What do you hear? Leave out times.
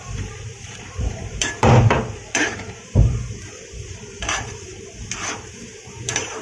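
A spoon or spatula stirring potato bhaji in a kadhai.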